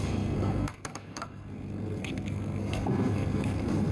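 A steady low rumble that stops suddenly about a second in with a sharp click, followed by a few scattered clicks and light taps.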